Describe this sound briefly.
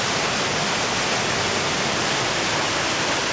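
Loud, steady rush of water, a continuous even hiss with no change over the whole stretch.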